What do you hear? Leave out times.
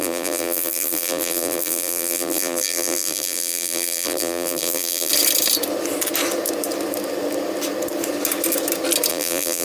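Hand ratchet clicking in quick runs as the bolts of a tractor transmission's PTO support housing are run down.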